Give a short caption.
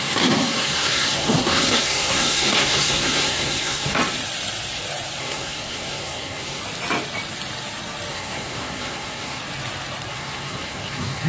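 Stir-frying in a wok: food sizzling steadily in hot oil while a metal spatula scrapes and knocks against the wok.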